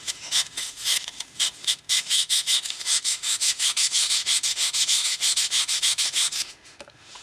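Emery cloth rubbed back and forth by hand around the metal shaft end of a Rockwell RC-33 planer in quick, even strokes, lightly cleaning off a burr that is catching the gear. The rubbing stops near the end.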